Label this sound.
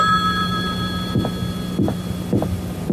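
telephone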